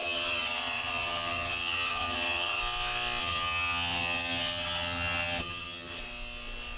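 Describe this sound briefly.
Steady electrical mains hum and buzz, many layered tones with a high hiss above them, from powered equipment.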